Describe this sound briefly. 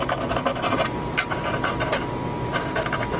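Hand work on an LS V8 engine's front cover: rubbing and scraping with many light metal clicks and knocks as the cast aluminium cover and balancer are worked into place and bolts are started.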